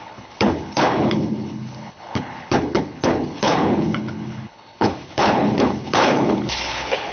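Mallet blows on an old oil seal used as a driver, tapping a new oil seal home into an aluminium engine seal housing: about ten sharp, briefly ringing knocks at irregular intervals, several in a quick run near the middle.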